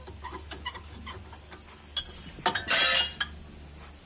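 Steel hammer plates and rotor discs of a sand crusher's hammer mill being handled by hand during a hammer change: scattered metal clinks, some with a short ring, and a louder scrape of metal on metal about three seconds in, over a steady low hum.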